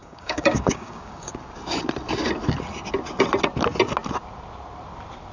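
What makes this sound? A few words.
tools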